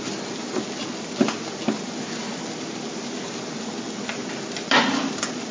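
Egg sizzling faintly in a nonstick frying pan, with a few light knocks of spatulas against the pan. A sharp clack of a utensil on the pan about four and a half seconds in is the loudest sound, followed by a softer one.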